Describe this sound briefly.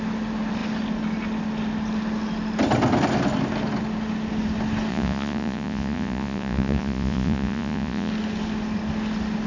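Volvo EC 480E long-reach excavator's diesel engine and hydraulics running under load with a steady hum.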